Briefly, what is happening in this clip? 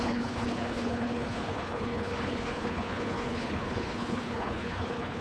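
A VL80S two-section electric pusher locomotive at the rear of a freight train of tank cars passes and moves away. The rolling noise of wheels on rail carries a steady hum and fades slowly as the locomotive recedes.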